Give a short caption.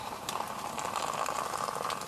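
Metal cookware being handled on a wood stove: soft scrapes and light clinks of a steel mug and pot.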